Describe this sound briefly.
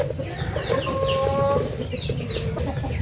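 Chickens clucking and calling.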